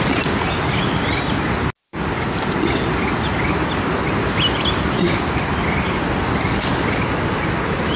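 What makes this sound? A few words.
forest ambience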